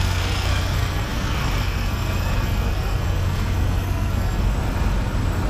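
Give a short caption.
City street traffic: a steady low rumble of passing vehicles.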